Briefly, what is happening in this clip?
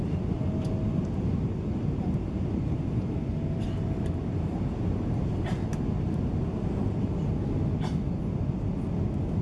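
Steady low cabin roar inside a Boeing 777-300ER on approach with flaps extended: airflow over the fuselage and wing and the GE90 engines, heard from a window seat over the wing.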